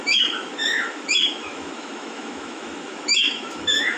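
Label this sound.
parakeet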